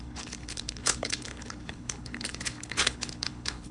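Foil Pokémon booster pack wrapper being torn open and crinkled in the hands: a run of crackles with louder tears about half a second in and again about two and a half seconds in.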